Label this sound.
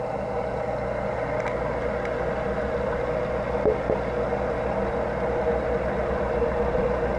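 mechanical hum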